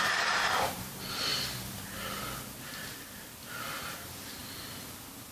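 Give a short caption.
A man breathing hard from exertion mid-squat set.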